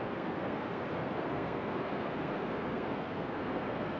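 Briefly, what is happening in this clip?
Steady rushing static hiss from a 2-metre FM amateur radio receiver with the squelch open between transmissions.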